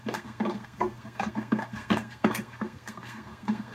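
A spoon stirring thick white glue mixed with glow-in-the-dark paint in a plastic bowl. The spoon clicks and taps irregularly against the bowl, a few times a second.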